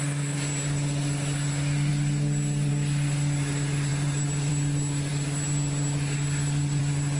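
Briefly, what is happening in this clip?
Large show machines running with a loud, steady engine drone at a constant pitch, with a thin high whine over it and a noisy wash of running machinery.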